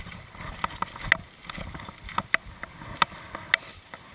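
Mountain bike descending a rough dirt forest trail: a low rumble from the tyres on the ground, broken by about five sharp clacks and rattles from the bike as it goes over bumps. The loudest clack comes a little over a second in.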